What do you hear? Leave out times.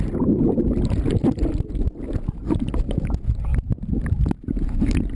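Muffled underwater sound of a swimming pool picked up by a submerged camera: low rumbling water movement and gurgling bubbles, with scattered clicks.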